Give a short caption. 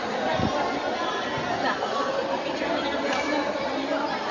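Crowd of spectators chattering in a large indoor hall, many overlapping voices with a few sharp taps among them.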